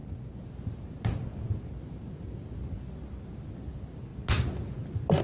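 Small plastic building-brick parts clicking as they are pressed together by hand: one faint click about a second in, then a cluster of sharper clicks and knocks in the last two seconds, the loudest just after five seconds.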